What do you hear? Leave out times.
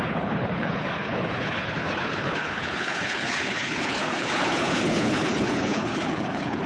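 Jet engines of Northrop F-5E Tiger II fighters, each with twin J85 turbojets, running at takeoff power as the jets roll down the runway and lift off.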